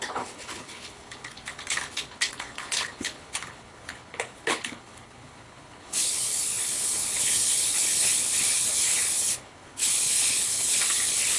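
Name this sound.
spray can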